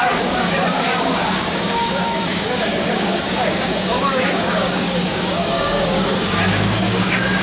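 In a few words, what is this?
steam locomotive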